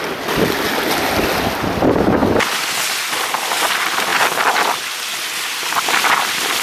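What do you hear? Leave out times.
Wind buffeting the microphone over small waves washing against shoreline rocks.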